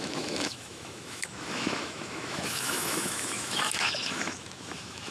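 Handling noise close to the microphone: a sharp click about one and a half seconds in, a short rubbing hiss, then a few more clicks around four seconds in, over a faint steady background hiss.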